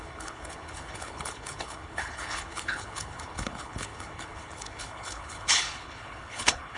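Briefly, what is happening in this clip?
A rabbit chewing crunchy leafy greens, a run of quick small crunching clicks.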